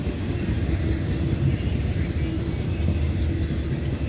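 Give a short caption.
Freight cars of a mixed manifest train rolling past close by: a steady rumble of steel wheels on the rails with a continuous clickety-clack.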